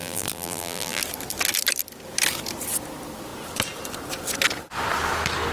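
Skateboard wheels rolling on asphalt, with a few sharp clacks of the board and a louder burst of clattering about one and a half seconds in.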